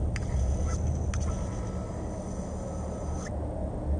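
Bearing spin top whining as it runs along a taut string, with a couple of sharp clicks; the high whine cuts off suddenly about three seconds in as the top is caught in the hand. A steady low rumble lies under it all.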